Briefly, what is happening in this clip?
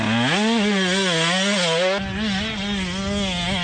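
2022 Husqvarna TC125's 125cc two-stroke single-cylinder engine running at high revs.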